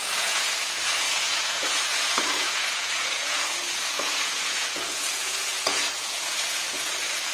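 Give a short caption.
Fried rice sizzling in a hot iron kadai while it is stirred and tossed with a steel spatula, the steady sizzle broken by scattered scrapes and clicks of the spatula against the pan.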